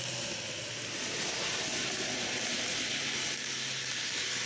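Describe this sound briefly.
N-gauge model electric trains running on TOMIX plastic-roadbed canted track: a steady hissing rattle of small metal wheels rolling on the rails, with a faint low hum from the model's motor that comes and goes.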